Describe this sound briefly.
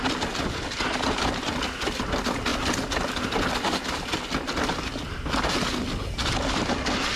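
Mountain bike riding fast down a steep, leaf-covered dirt trail: a steady rush of wind and tyres rolling over leaves and dirt, with continual small knocks and rattles from the bike over roots and rocks.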